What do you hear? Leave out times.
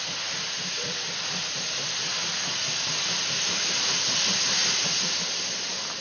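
BR 52 steam locomotive approaching, with a loud hiss of escaping steam from around its cylinders and a low quick beat beneath.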